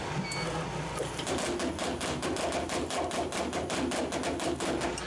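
DigiFlex ProCut EZ semi-rotary label die-cutter running a job: a fast, even clatter of cutting strokes, about five a second, starting about a second in and stopping shortly before the end. A short beep sounds about half a second in.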